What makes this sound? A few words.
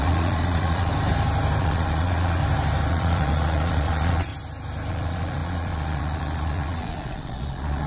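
truck engine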